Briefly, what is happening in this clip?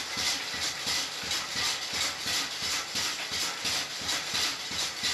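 Motor-driven chilli pounding machine running: a steady mechanical clatter of rapid, regular knocks as the pestle pounds red chillies in the mortar bowl, with the belt and flywheel turning.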